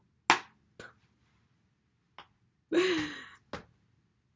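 A sharp slap-like smack about half a second in, then a few lighter clicks, and a short breathy vocal sound from a woman near the middle.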